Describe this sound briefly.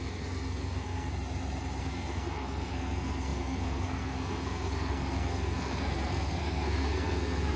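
Kubota ER470 combine harvester running as it harvests rice.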